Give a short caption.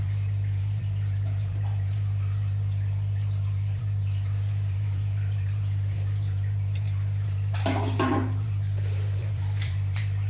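A steady low electrical hum, with four short clicks and knocks spread across it.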